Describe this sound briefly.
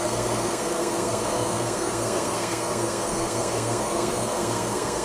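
Hot air rework station blowing a steady hiss of hot air onto an iPhone 8's A11 CPU, reflowing the chip's solder balls onto the logic board.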